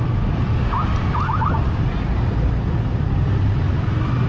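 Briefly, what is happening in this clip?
Motorcycle running steadily on the road.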